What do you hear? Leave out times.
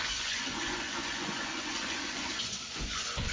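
Kitchen tap running steadily as water is drawn for the bread dough.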